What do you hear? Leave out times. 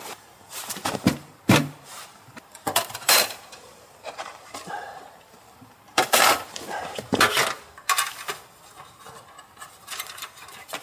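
A folding titanium wood stove being packed away: scattered clinks and knocks of its thin metal panels.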